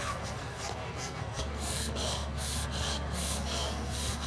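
Forceful rapid rhythmic breathing, about three sharp breaths a second, starting about one and a half seconds in, over a steady low hum.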